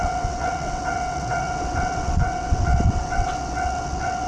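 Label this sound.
crossing bell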